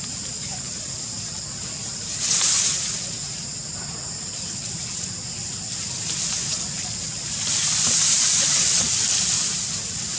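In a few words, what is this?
insects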